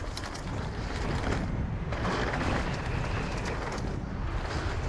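Mountain bike rolling fast down a dirt trail, with wind buffeting the microphone in a steady low rumble and tyre noise over the dirt. A few sharp clicks or knocks from the bike sound in the first second.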